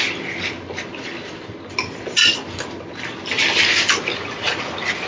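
Forks scraping and tapping on plates while eating, with a sharp clink about two and a half seconds in, the loudest sound.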